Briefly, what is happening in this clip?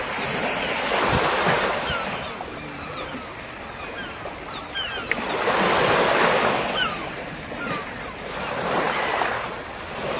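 Sea waves washing onto the shore, the surf swelling and fading in about four slow surges.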